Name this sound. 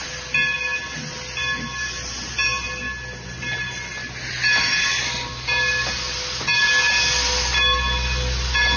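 steam locomotive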